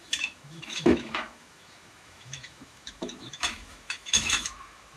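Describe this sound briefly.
Wooden clicks and knocks of a three-heddle rigid heddle loom being worked by hand, its heddles moved into a new position for the next shed.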